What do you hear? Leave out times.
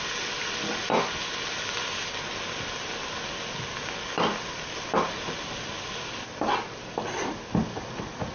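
Chopped onions frying in olive oil in a Dutch oven, a steady sizzle. Over it a chef's knife cutting garlic knocks on a wooden cutting board: a few single knocks.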